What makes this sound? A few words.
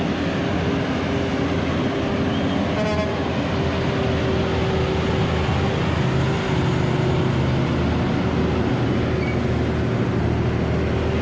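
truck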